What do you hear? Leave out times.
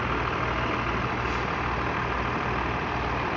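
Fire engine's motor running steadily to drive its pump, with a low, evenly pulsing drone under a constant rush of noise from the pump and the deck gun's water stream.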